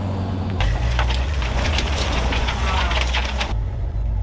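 Vehicle engine idling with a steady low hum. From about a second in, a burst of crackling and clicking lasts about three seconds, then stops suddenly.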